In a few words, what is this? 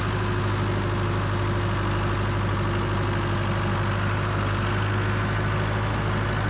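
tractor engine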